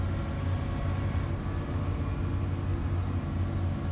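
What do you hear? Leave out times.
Excavator engine running steadily under digging load, heard from inside the cab, with the hydraulics working the boom and bucket.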